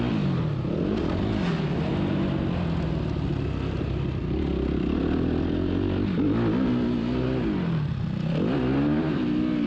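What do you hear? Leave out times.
Motocross bike engine revving up and down over and over.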